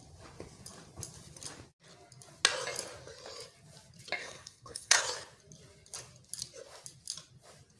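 Steel ladle stirring thick curry gravy in a metal kadhai, with repeated clinks and scrapes against the pan. There are two louder scrapes, about two and a half seconds in and again about five seconds in.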